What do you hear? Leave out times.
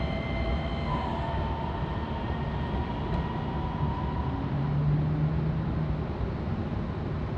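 DART light rail trains on street track: a steady rumble of rolling wheels and running gear.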